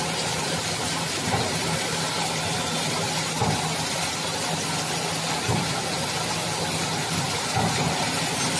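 Steady motor hum of an automatic fruit-caviar production machine running, a low even drone with a soft knock about every two seconds.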